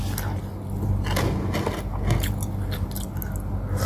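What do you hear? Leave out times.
Metal spoon clinking and scraping against a ceramic bowl while eating, over a steady low hum.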